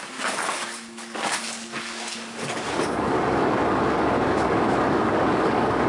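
A few rustles and clicks of a suitcase being packed. Then the steady rushing noise of an airliner cabin in flight comes in about three seconds in. It breaks off for a moment near the end.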